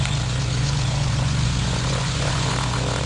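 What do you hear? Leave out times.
Light aircraft piston engines and propellers running at low taxi power, a steady low drone.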